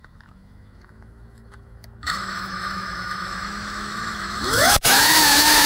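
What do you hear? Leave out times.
GEPRC FPV quadcopter's motors and propellers, heard through its onboard camera's microphone.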